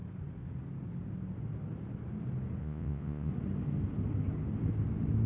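Low rumble of a passing vehicle, growing steadily louder as it approaches.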